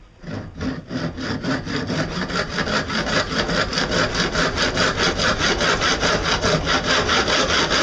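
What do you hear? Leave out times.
Hand saw cutting through a small PVC pipe clamped in a vise.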